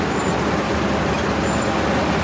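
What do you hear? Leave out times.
Self-propelled combine harvester running: first its diesel engine runs steadily with a hum.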